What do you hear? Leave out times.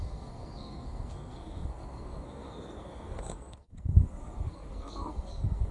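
Outdoor ambience: small birds chirping in short calls over a faint, uneven low rumble.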